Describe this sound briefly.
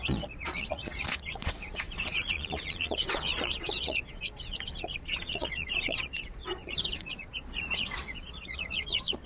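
Chicks peeping continuously in high, rapid cheeps, with a hen giving a few short clucks now and then. A few sharp clicks stand out.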